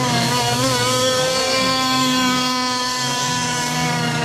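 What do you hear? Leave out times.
Several radio-controlled race boat engines running on the water, their pitches wavering as they throttle up and down.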